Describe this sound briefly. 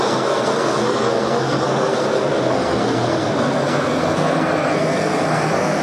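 Several B-Modified dirt-track race cars' V8 engines running hard at racing speed as the pack passes, a loud, steady wall of engine noise.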